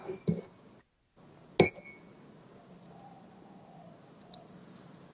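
A single sharp click with a short ringing tail about one and a half seconds in, after a moment of faint speech, followed by a faint steady hum.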